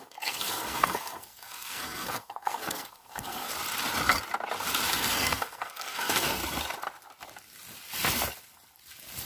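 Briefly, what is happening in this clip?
Plastic berry picker raked again and again through blueberry bushes, the leaves and twigs rustling and scraping with each stroke in an uneven run.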